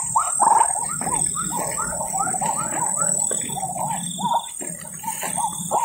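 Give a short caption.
An animal calling over and over.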